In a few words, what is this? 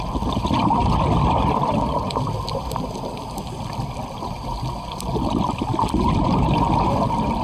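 scuba bubbles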